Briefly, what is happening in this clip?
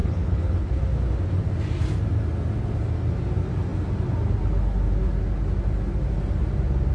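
Inside a LiAZ 5292 city bus on the move.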